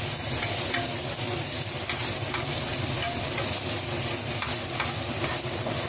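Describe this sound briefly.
Black chicken pieces sizzling in oil in a nonstick frying pan while a wooden spatula stirs and scrapes them, with frequent short clicks of the spatula against the pan.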